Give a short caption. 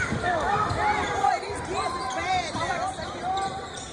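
A basketball being dribbled on a hardwood gym floor, with sneakers squeaking and players' and spectators' voices echoing in the gym.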